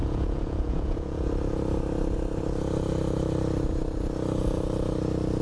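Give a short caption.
KTM 390 Adventure's single-cylinder engine running under way, with its intake snorkel removed.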